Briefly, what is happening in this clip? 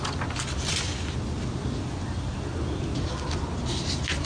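Sheets of paper rustling as hand-held cue cards are handled and swapped, in several short bursts.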